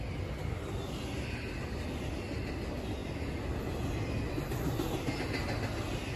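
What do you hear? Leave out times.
Double-stack container cars of a CSX intermodal freight train rolling steadily past at close range: a continuous rumble of wheels on the rails. The train is running slower than usual.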